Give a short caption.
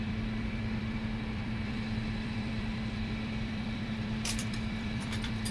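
Glassblowing bench torch burning with a steady hiss over a constant low hum.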